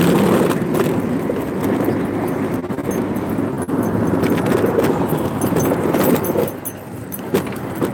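Wheels of a dog-pulled rig rolling and rattling over sidewalk concrete, with frequent small metallic clicks and jingles from the gear, and city street traffic around.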